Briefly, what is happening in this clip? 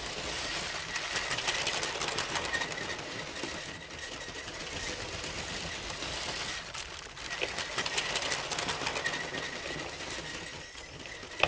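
Vintage LEGO 12-volt train motor in the 725 steam locomotive running on plastic track: a steady whirr with a thin high whine.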